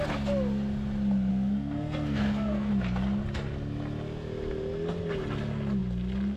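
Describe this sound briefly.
Jeep engine running under steady throttle as it crawls up a rock ledge, its pitch rising and falling with the load.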